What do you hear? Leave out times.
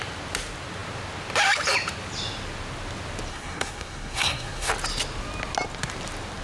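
Birds chirping now and then over a steady outdoor background, with a few sharp clicks scattered through.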